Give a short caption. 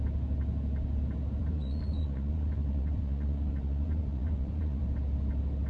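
Semi truck's engine and road noise heard inside the cab while driving on a snowy road: a steady low drone.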